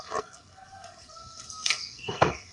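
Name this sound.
water tap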